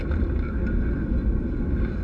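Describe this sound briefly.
Mountain bike rolling along a concrete path: a steady low rumble of tyres and wind on the camera, with scattered light clicks and rattles from the bike.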